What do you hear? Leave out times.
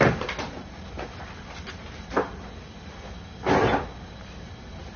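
A few hard knocks and clatters.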